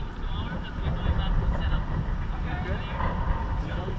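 Indistinct voices of people chatting aboard an open boat, over a continuous low rumble of wind and boat noise.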